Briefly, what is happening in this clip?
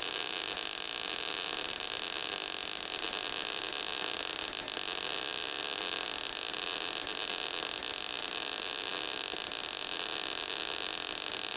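MIG welding arc burning a steady crackling hiss as a bead is run with 0.023-inch ER70S-6 wire under 75/25 argon–CO2 shielding gas.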